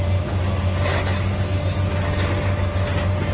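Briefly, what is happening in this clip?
Long-reach demolition excavator's diesel engine running steadily.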